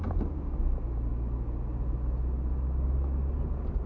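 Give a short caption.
Car interior heard through a dashcam while driving: a continuous low engine and road rumble that swells and eases in several stretches as the car speeds up and slows.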